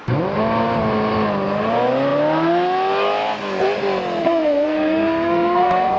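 Sports car engine pulling hard, cutting in suddenly just after the start. Its pitch climbs steadily, dips briefly around four seconds in, then climbs again.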